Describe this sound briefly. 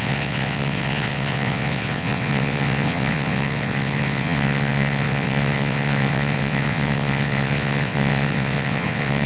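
Band sawmill running steadily with its blade cutting lengthwise through a hardwood log: a constant engine hum with the even hiss of the cut over it.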